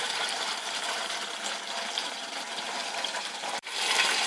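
Coconut milk cooking down in a nonstick pan on a low flame, bubbling and sizzling steadily as the coconut oil separates out. The sound drops out for an instant near the end, then comes back slightly louder.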